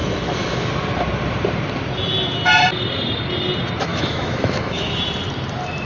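Street traffic running steadily, with a short vehicle horn toot about two and a half seconds in, and a few light clicks shortly after.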